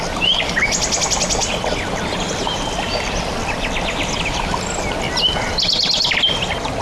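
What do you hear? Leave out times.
River water flowing steadily.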